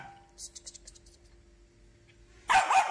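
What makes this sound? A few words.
dog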